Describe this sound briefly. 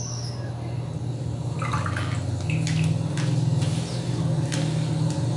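Cooking oil draining from a plastic funnel into a plastic bottle in faint drips, over a steady low hum, with a few light knocks.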